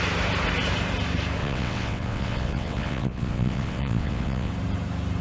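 A truck's engine idling steadily under a broad rushing noise of wind and distant burning, the rush easing a little after about two seconds.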